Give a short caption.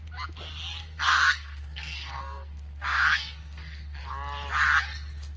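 Domestic geese honking over and over, calls following one another with three louder honks spread through. The flock is begging to be fed.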